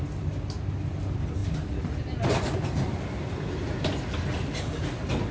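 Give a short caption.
Steady low hum inside a Dubai Metro train car standing at a station.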